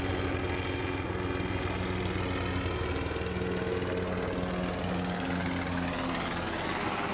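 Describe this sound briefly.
Low-flying military helicopters overhead: loud, continuous rotor and engine noise.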